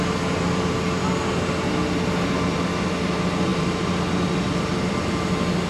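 Steady airport noise heard from inside the terminal: a constant rushing hum with a few steady droning tones, unchanging throughout.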